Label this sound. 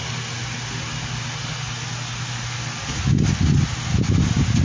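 dog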